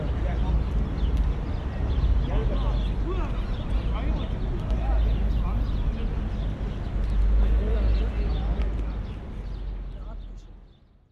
Park entrance with birds, Istanbul
pigeons and birds on a warm winter afternoon at the park entrance